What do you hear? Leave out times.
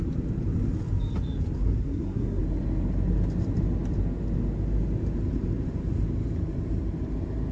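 Steady road and engine noise heard from inside a moving car's cabin.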